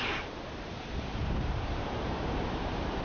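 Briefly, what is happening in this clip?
Ocean surf breaking and washing up over a sandy beach, with wind buffeting the microphone.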